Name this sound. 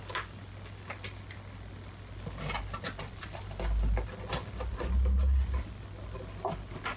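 masking tape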